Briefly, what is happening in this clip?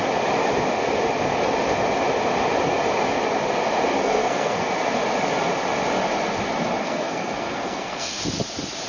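A locomotive-hauled freight train carrying new Tobu 500 series cars passes at speed.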